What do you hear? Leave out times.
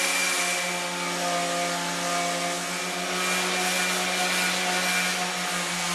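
A few faint clicks and taps as glazing putty is worked onto the column.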